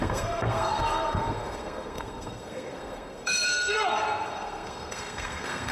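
Several padded punch impacts in a boxing bout, echoing in a large hall, with voices in the background. About three seconds in, a bell rings sharply and fades away, signalling the end of the round.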